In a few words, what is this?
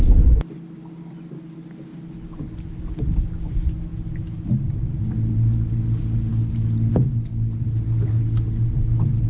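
trolling motor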